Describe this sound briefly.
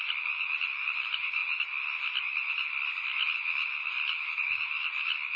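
A dense chorus of many frogs calling continuously at night, a steady unbroken din of rapid calls.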